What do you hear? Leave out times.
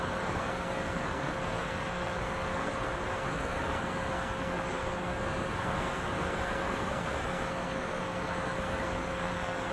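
FPV aircraft's motor and propeller running at a steady cruise, heard through the onboard camera as a constant hum over rushing air noise.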